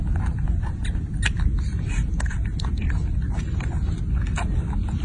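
A baby monkey chewing grapes with a mouthful, making irregular wet clicks and smacks, several a second, over a steady low rumble.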